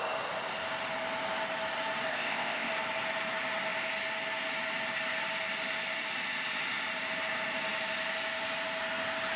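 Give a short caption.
Jet airliner engines running steadily: a constant whine over an even rush of noise, with no change in level.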